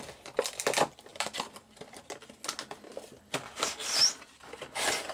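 Cardboard doll box being opened and its packaging handled: rustling, scraping and tearing card, with many small clicks and a few longer rasps.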